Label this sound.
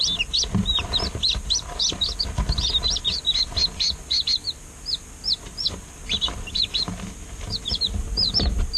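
chick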